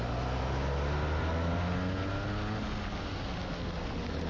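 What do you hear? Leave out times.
Rotax kart's two-stroke engine heard from the driver's seat, its revs climbing and dropping again and again as it accelerates out of corners and lifts off for the next ones, over a steady hiss.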